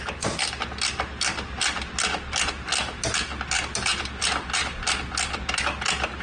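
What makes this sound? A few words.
ratchet wrench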